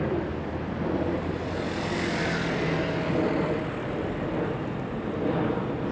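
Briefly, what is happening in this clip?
City street traffic: cars driving along a multi-lane road.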